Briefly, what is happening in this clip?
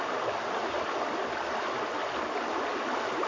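Shallow creek running over stones: a steady, unbroken water sound.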